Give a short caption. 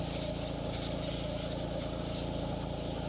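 Troy-Bilt pressure washer's Honda engine running steadily.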